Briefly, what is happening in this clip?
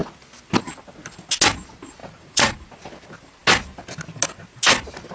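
Workshop handling of OSB boards and plastic bins: irregular knocks, taps and scrapes as the pieces are set down and positioned.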